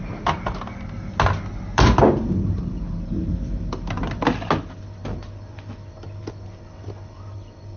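Beko front-loading washing machine being handled: its porthole door shut with a loud thunk about two seconds in, then two quick plastic clicks as the detergent drawer is pulled open.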